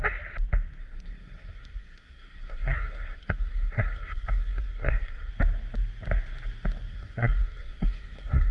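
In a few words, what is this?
water splashing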